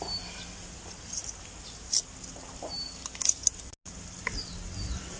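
A few faint clicks and scrapes of a metal fork against a wire grill basket as grilled pork shashlik is lifted onto a paper plate, over quiet outdoor background.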